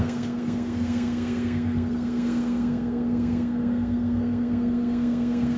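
A steady low hum with a faint rumble that swells and fades, like handling and movement noise from a handheld camera being carried, and a short knock just after the start.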